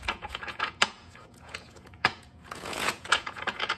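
A deck of tarot cards being shuffled by hand, riffled and bridged, in rapid flurries of card-edge clicks: one at the start and another near the end, with a few single sharp clicks between.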